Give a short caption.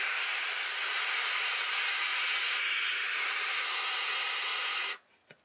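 Barn owl chicks hissing their long, rasping snore call.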